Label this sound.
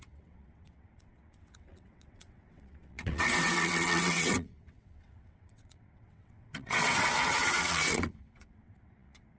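electric ratchet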